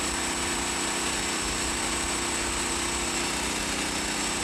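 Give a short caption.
Gasoline engine of a portable bandsaw sawmill running steadily under load as the band blade cuts lengthwise through a pine log.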